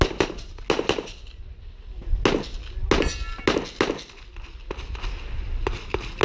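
Pistol shots fired in quick pairs, about a dozen in all, with short pauses between the pairs and a brief echo after each shot.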